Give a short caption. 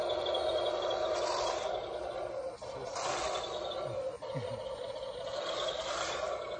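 Electric RC model crawler tractor running in place with a steady whir, with three short hissing bursts over it.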